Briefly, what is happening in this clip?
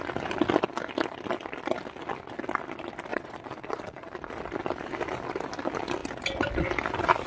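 Rain pattering steadily on the tent fabric, a dense run of fine taps.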